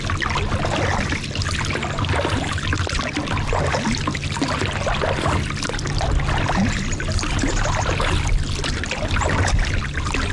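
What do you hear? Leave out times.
Kayak paddle strokes: the blades dipping into the water with splashes and water trickling and dripping off them.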